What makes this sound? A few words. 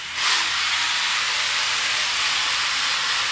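gear motor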